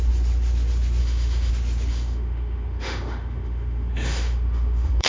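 A hand rubbing over freshly buzzed short hair, making a few brief rasping scrapes, over the steady low hum of electric hair clippers left running. A louder scrape comes near the end, then the sound cuts off.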